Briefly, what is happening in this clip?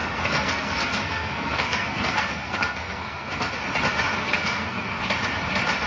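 A Pakistan Railways ZCU-30 diesel-electric locomotive runs past close by with a heavy, low engine rumble.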